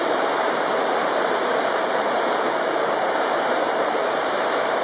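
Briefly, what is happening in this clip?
Steady rushing wash of water from swimmers splashing through a freestyle race.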